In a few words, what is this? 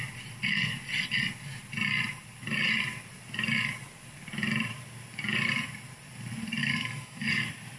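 deer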